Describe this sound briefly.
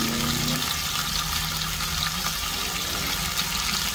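Pork spare ribs sizzling as they sear: a steady hiss flecked with fine crackles.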